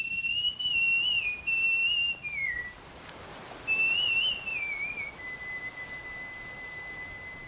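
A high whistled tune: two wavering phrases with a short gap between them, then one long steady note held from about five and a half seconds in.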